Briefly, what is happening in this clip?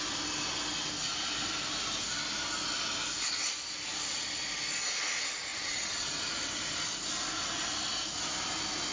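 CNC plasma torch cutting steel plate.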